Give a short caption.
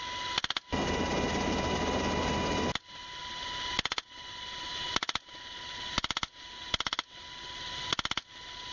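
Gunfire from a helicopter's open door.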